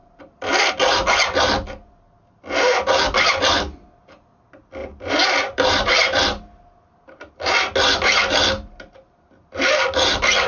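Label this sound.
saw file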